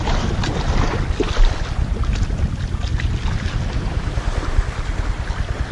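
Wind buffeting the microphone over shallow sea water lapping, with scattered short crackles and one sharp thump about one and a half seconds in.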